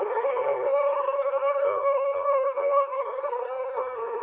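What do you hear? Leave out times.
Missile-alert air-raid siren wailing.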